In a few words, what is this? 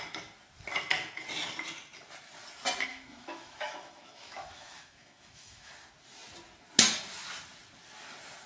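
firewood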